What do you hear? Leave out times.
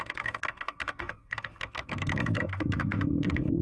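Rapid clatter of typing on a mechanical computer keyboard, with two brief pauses.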